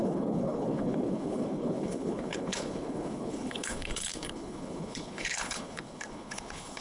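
Sharp metallic clicks and rattles, in small clusters about three, four and five and a half seconds in, over a low rumbling noise that fades away.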